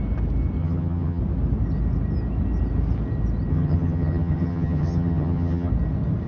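CAF Urbos 100 tram standing at the platform, giving a steady low rumble with a thin steady whine from its onboard equipment that starts about one and a half seconds in.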